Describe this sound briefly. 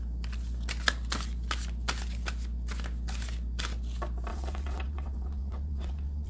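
A deck of oracle message cards being shuffled by hand.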